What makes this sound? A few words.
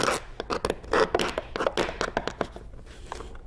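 razor blade scraping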